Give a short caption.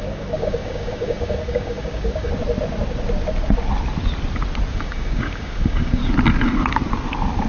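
Aquarium pump humming steadily.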